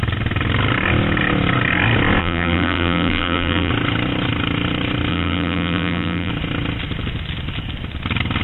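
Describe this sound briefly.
Sport ATV's single-cylinder four-stroke engine revving up and down as it is ridden hard over a dirt trail, with rattling knocks over rough ground.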